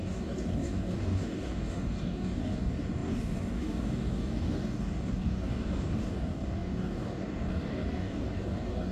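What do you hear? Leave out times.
Double-stack intermodal freight well cars rolling past at close range: a loud, steady rumble of steel wheels on rail, with a few sharp clacks and faint high wheel squeal now and then.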